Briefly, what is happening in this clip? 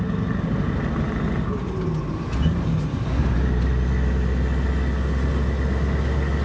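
Scania 164L's 16-litre V8 with open exhaust pipes, heard from inside the cab while driving: the engine pulls with a deep rumble, its pitch rising and dropping as the truck works through the gears.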